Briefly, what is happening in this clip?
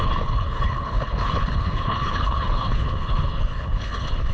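Wind rushing over a rider-mounted camera microphone and knobby tyres rolling on dirt and grass as a downhill mountain bike coasts to the finish.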